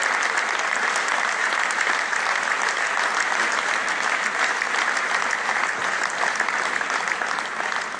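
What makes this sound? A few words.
applause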